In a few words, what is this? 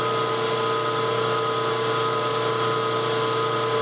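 milling machine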